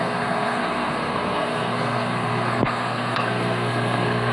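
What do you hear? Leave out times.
Steady mechanical hum made of several fixed tones, broken by a handful of sharp clicks.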